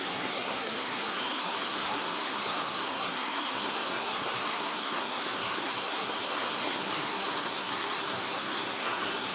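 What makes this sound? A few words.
stream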